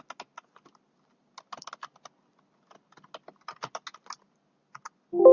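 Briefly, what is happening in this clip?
Computer keyboard typing in short runs of keystrokes.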